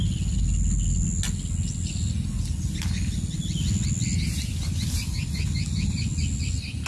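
Open-air ambience: a steady low rumble under an insect's high, even buzz that comes and goes in long stretches. In the second half comes a quick run of short high chirps, and there are a few sharp clicks.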